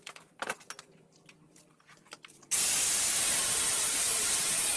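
A few light metallic clinks and knocks, then about two and a half seconds in a 4-inch hand angle grinder with a cutting disc starts cutting a steel plate: a sudden, loud, steady grinding hiss that carries on.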